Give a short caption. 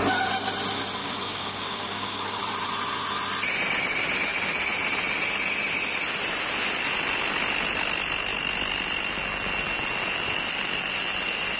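A 14 mm H7 machine reamer squealing steadily in a hole in medium-hard ST60 steel on a lathe, a high-pitched squeal from the tool being forced through the hard material, though still safe for the cut.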